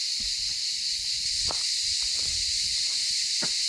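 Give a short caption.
Steady, high-pitched chorus of cicadas, with a few faint knocks and rustles close by.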